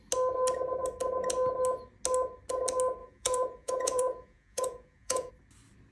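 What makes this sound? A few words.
Morse code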